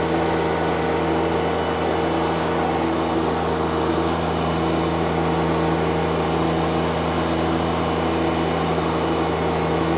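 Ventrac 4200 compact tractor running at a steady engine speed as it drives its front power rake along bare dirt, making one even, unchanging engine note.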